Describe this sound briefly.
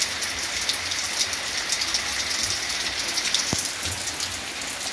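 Heavy rain falling steadily, with many individual drop ticks heard through the hiss.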